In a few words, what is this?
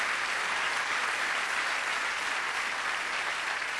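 audience applause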